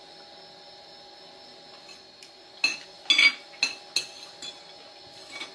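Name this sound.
cutlery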